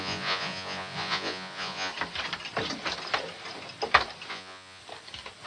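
Footsteps on a floor: an irregular patter of small taps that fades out, with one louder knock about four seconds in.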